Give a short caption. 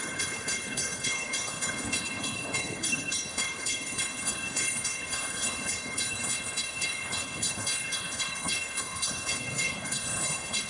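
Intermodal freight train rolling past at a grade crossing: cars rumbling and clattering over the rails with a regular rhythm of wheel clicks, over a steady ringing from the crossing signal's bell.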